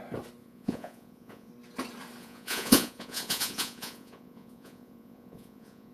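Rummaging for small machine screws among metal parts: a brief rustle, then scattered clicks and a cluster of clacks and rattles, the sharpest about three seconds in. A steady low hum runs underneath.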